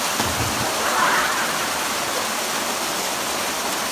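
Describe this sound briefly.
Small waterfall pouring over rocks and splashing around a bather, a loud steady rush of water.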